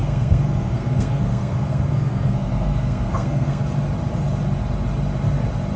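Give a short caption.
Steady low hum of a driverless MRT train standing at a platform with its doors open, its onboard equipment running.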